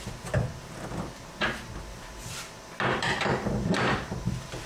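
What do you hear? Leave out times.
Irregular knocks, clicks and clatter of a wrench and bolt hardware against a jon boat's gunwale as a rod holder is bolted down.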